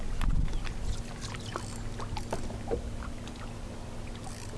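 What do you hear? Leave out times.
Sounds aboard a bass boat while a fish is played on a spinning rod: a low rumble of wind and water, a faint steady hum, and many small clicks and ticks from the spinning reel and tackle.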